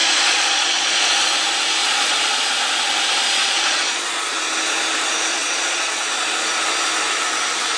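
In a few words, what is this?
leaf blower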